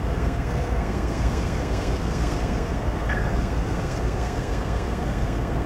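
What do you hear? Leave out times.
Steady low rumble and wind hiss, with a faint steady hum running under it.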